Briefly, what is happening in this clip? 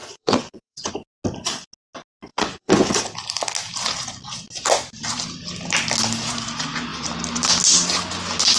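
Glossy slime being stretched, folded and squeezed by hand, giving irregular sharp pops and clicks.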